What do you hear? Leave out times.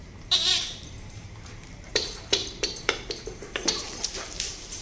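Two dogs, a golden retriever and a small scruffy dog, play-fighting on a hard floor.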